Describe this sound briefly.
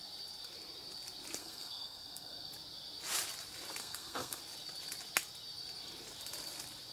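A few scattered snaps and crunches of something unseen moving through brush and leaf litter in the dark.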